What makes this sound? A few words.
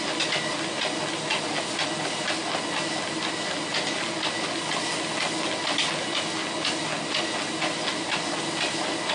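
treadmill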